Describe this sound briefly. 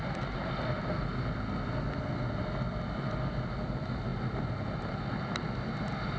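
Honda CBR250R's single-cylinder engine running on its stock exhaust while riding in rain, under steady wind rush on the microphone and hiss from the wet road.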